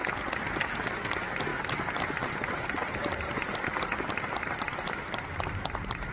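Audience applauding, a dense patter of clapping that dies away toward the end to a few scattered claps.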